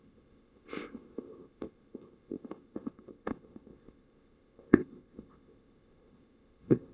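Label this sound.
packaging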